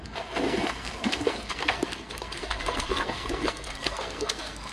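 Stream water trickling, broken by irregular small splashes from a hooked brown trout fighting close in.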